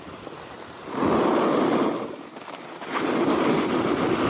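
Skis scraping across an icy piste in two turns, each a loud rasping surge lasting about a second and a half, the second beginning about three seconds in. The hard ice under the skis makes the scrape.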